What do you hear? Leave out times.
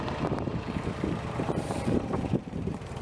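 Farm tractor engine running steadily.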